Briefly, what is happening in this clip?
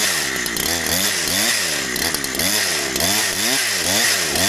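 Two-stroke gas chainsaw ripping lengthwise through a spruce log.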